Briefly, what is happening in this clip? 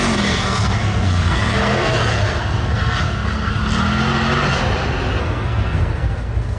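Off-road rock-racing buggy engines revving hard and unevenly, the pitch rising and falling again and again, with some clatter.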